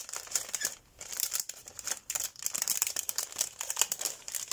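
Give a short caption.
Clear plastic packaging crinkling and rustling as a sheet of clear stamps is slid back into its sleeve.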